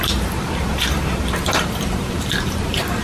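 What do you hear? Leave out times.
A person chewing a mouthful of French fries close to the microphone, with irregular mouth clicks and smacks.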